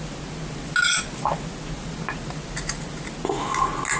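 Metal tweezers tapping and scraping against an earbuds charging case lid and case body while fine dust is packed into the hinge slot: a few faint light clinks, about a second in and again near the end.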